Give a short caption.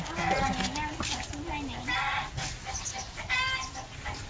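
Indistinct voices of people talking off-mic in short bursts, over the low rumble of wind on the microphone.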